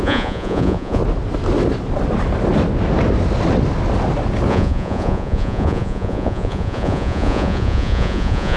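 Wind buffeting the microphone in gusts, a heavy rumbling rush, with the wash of the sea beneath it.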